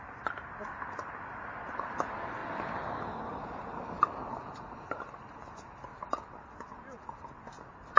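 Pickleball paddles striking the hard plastic ball in a rally: a string of sharp, short pops at irregular intervals, the loudest near the end.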